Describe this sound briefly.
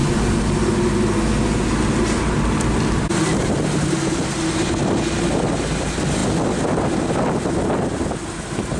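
Car engine and road noise heard from inside the cabin while driving, the engine note shifting in pitch a few times.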